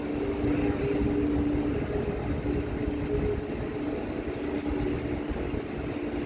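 Jet aircraft engines running, a steady drone with a held low hum, with wind rumbling on the microphone.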